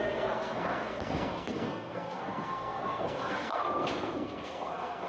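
Bowling alley sounds: a few sharp thuds and knocks of bowling balls on the lanes and pins being struck, over steady background chatter of other bowlers.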